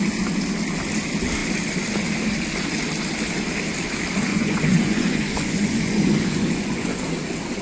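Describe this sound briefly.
Shallow forest stream flowing over fallen branches and debris: a steady rush of water.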